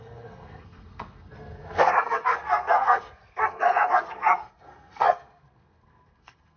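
Dogs in a face-off: low snarling for about two seconds, then two bouts of rapid, loud barking, and a single last bark a little after five seconds.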